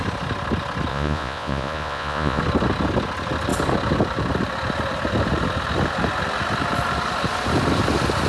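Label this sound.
truck engine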